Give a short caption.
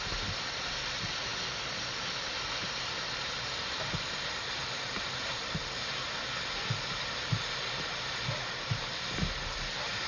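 Norfolk & Western J-class 611 steam locomotive standing with steam hissing steadily, with occasional short low thumps.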